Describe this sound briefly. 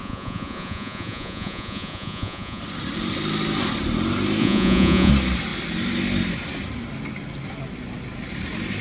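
A competition off-road 4x4's engine revs again and again as the vehicle claws up a steep mud bank, each rev rising and falling in pitch.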